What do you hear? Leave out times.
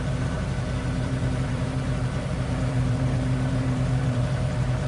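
1979 Ford F600 dump truck's V8 gas engine idling.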